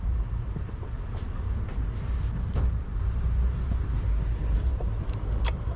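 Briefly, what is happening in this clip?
Steady low rumble of an Indian Railways sleeper coach on the move, heard from inside the compartment.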